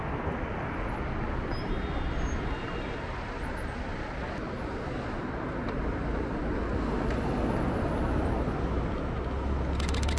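Busy city traffic passing through a large intersection: steady road noise from cars, swelling slightly louder in the second half. Near the end comes a rapid, even run of clicks, which fits a camera shutter firing in burst mode.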